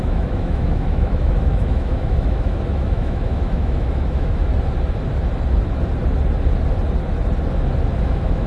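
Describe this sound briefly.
Steady low rumble of a moving vehicle heard from inside, even throughout.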